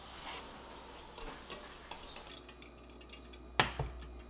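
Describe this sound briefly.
Eggs set one by one into a stainless steel pot of water, with light knocks and handling sounds.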